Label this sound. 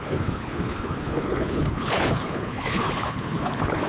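kayak paddle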